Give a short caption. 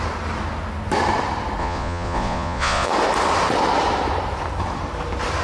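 Tennis ball bouncing on a clay court and struck by racket strings: about a dozen sharp knocks at irregular intervals, each with a short echo from a large indoor hall.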